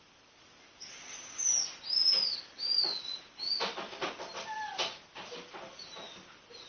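A Yorkshire terrier giving a run of short, very high-pitched whines and squeaks that rise and fall, starting about half a second in, with a few light clicks among them.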